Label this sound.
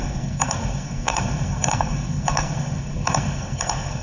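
computer mouse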